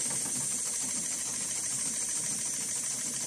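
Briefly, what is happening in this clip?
HighTex 7273CNC-5020 automatic heavy-duty pattern sewing machine stitching a ratchet tie-down strap, its needle running fast and steadily with a rapid, even knocking, under a constant high hiss.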